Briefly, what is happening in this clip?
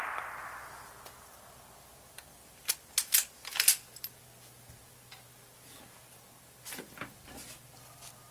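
A single shot from a Henry lever-action .22 LR rifle.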